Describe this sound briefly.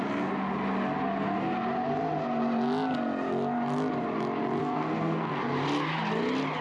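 Dodge Charger doing donuts: loud engine held at high revs, its pitch rising and falling as the throttle is worked, over a steady tire squeal from the spinning rear tires.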